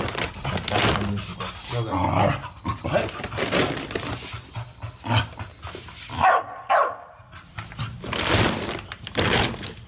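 Black Labrador retriever giving two short, sharp yips about six seconds in, excited at feeding time, with the crinkling and rustling of a plastic dry-food bag being handled throughout.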